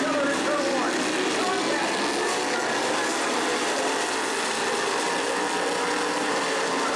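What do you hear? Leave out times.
A field of racing stock cars running hard on an oval. The engine pitch rises and falls again and again as the cars lift and power through the turns and down the straights.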